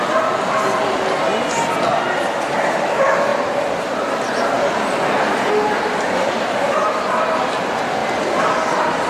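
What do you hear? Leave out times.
Small dogs barking now and then over steady crowd chatter in a large, busy hall.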